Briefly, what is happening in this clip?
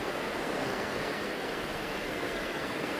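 Small waves washing onto a sandy beach: a continuous, even hiss of surf.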